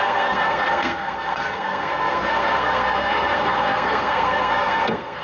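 Manual toolroom lathe running at speed, a steady machine whine from the headstock. Sharp metal knocks come about half a second in, again just after, and near the end, as a drill chuck with a centre drill is fitted into the tailstock.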